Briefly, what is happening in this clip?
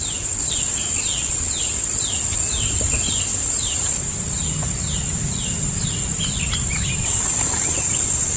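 Rainforest insects calling: a steady, high-pitched insect drone.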